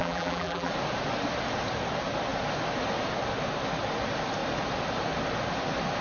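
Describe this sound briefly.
Steady rushing of river water flowing over rocky shallows, an even wash of noise without breaks.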